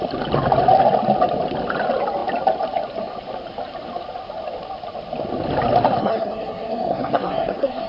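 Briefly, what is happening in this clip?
A scuba diver's exhaled breath bubbling out of the regulator underwater.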